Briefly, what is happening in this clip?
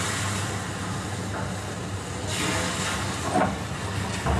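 Besan batter sizzling as it is ladled onto a hot, oiled iron tawa.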